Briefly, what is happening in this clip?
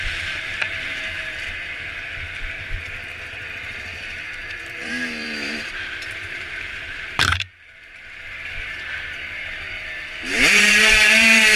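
Dirt bike engine heard from the rider's onboard camera, running at part throttle and revving up briefly.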